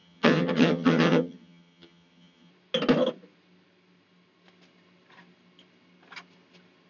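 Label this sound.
glass bottles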